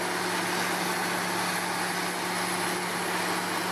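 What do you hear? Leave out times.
Truck-mounted water-well drilling rig running with a steady, loud engine drone over a constant rushing hiss, as compressed air blows water and cuttings up out of the borehole: the drill has struck water.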